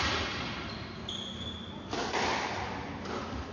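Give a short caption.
Squash rally.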